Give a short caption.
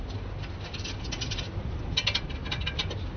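Light metallic clinks and scrapes as screws are loosened by hand and a perforated steel storage panel is worked off its mounting brackets.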